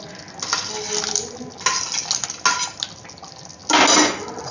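A spoon scraping and clattering on a steel plate as fried dried berries (sundakkai and manathakkali vathal) are pushed off it into a clay pot of gravy. There are several short scrapes, and the loudest comes about four seconds in.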